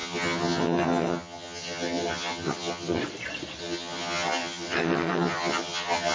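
Water running from a garden hose into a plastic bucket, with louder splashing about a second in and again about five seconds in as a baby monkey is dipped and paddles in the water.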